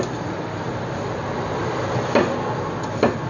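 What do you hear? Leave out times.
Kitchen knife chopping garlic cloves on a cutting board: about a dozen single sharp knocks of the blade on the board, unevenly spaced.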